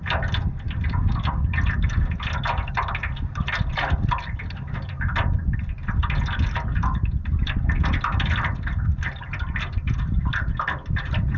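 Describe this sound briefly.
Water lapping and splashing against a canoe's hull in choppy water, in many quick irregular slaps, over a steady low rumble of wind on the microphone.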